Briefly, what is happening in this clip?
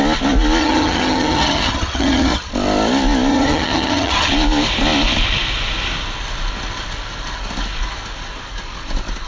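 Enduro dirt bike engine heard on board, revving up and easing off again and again as the bike is ridden over a rough dirt track, with occasional knocks and a steady low rumble underneath.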